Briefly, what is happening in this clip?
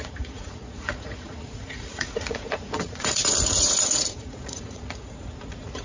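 Scattered light clicks.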